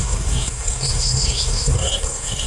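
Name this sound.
insects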